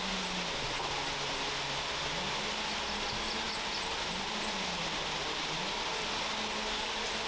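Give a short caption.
Outdoor rural ambience.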